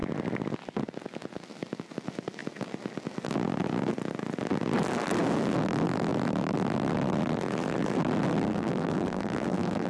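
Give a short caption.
Gasoline fire burning right at a phone's microphone.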